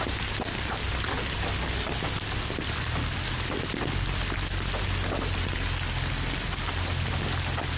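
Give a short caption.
Steady rain, with many separate drops heard as small ticks over an even hiss.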